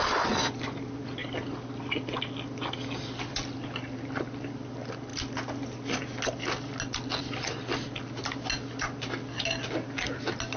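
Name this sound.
eating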